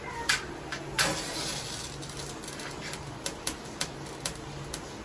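A match struck on a matchbox: a light first scrape about half a second in, then a louder scratch and brief hiss as it flares a little over a second in. A few faint ticks follow as the match is held to an oil lamp's wick.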